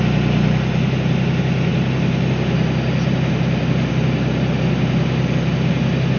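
Diesel engine of a Hitachi crawler excavator running steadily at idle with a low, even drone.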